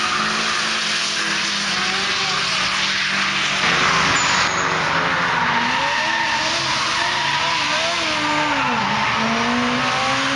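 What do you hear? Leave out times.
Small 660 cc kei-car engines revving up and down, over and over, as the cars drift sideways through a tight corner, with tyres squealing and skidding on the asphalt.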